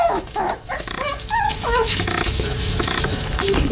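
Puppies play-fighting, squealing and whimpering: a high falling squeal right at the start, then a few short whiny squeaks about one and a half seconds in.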